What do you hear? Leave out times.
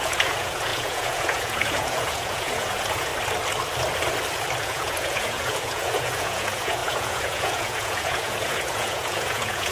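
Steady running water with a fine trickling texture, used as the masking sound bed of a subliminal audio program.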